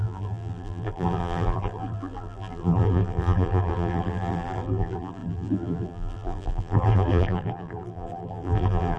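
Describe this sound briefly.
A diver breathing underwater.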